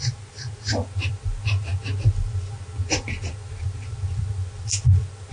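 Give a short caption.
Pencil lead scratching on paper in short, irregular strokes as lines and shading are drawn.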